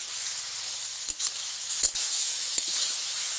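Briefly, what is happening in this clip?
Malabar spinach stems and vegetables sizzling in a hot iron kadai while a flat spatula stirs and scrapes them, with many small scraping clicks over the hiss.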